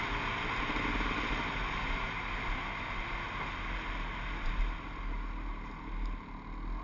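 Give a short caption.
Kawasaki KX500 500cc two-stroke single-cylinder dirt bike engine running steadily under way, heard from the rider's helmet along with wind.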